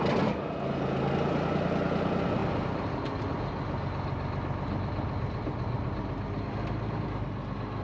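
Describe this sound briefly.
Semi truck's diesel engine running.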